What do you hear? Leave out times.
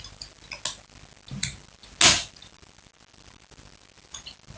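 K'nex plastic rods and connectors being snapped together by hand: about six sharp plastic clicks at irregular intervals.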